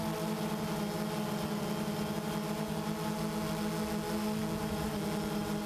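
DJI Phantom 2 quadcopter's rotors humming steadily, picked up by the GoPro on board, over a hiss of rushing air. The pitch wavers slightly as the motors adjust.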